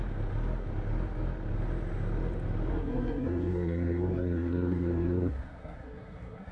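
2015 Kawasaki Ninja ZX-10R inline-four sportbike engine idling, shut off about five and a half seconds in. A second, quieter motorcycle engine keeps idling after it.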